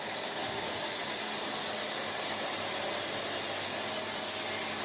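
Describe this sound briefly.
Steady, loud whirring noise of workshop machinery running.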